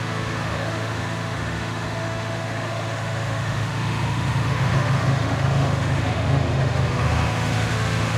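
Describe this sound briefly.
Daihatsu Hijet truck's 550cc engine idling steadily.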